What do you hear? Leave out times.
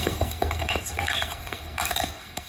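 Close-miked ASMR sounds: soft clicks and rustles.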